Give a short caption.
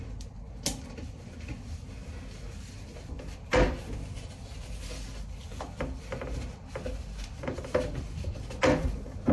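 Soft rubbing and handling noises of wet wipes being used on a toilet, broken by a few sharp knocks.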